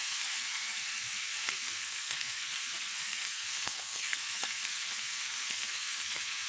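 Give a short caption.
Diced bell peppers and onion sizzling in hot oil in a frying pan: a steady hiss with many small crackles.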